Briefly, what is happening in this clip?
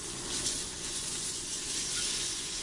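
Veal chops sizzling as they sear in a hot cast iron grill pan on high heat while being flipped with a fork; a steady sizzle with a few light clicks.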